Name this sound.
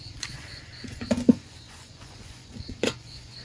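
insect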